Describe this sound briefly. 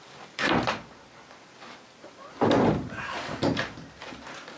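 Heavy objects being set down on an old wooden plank loft floor.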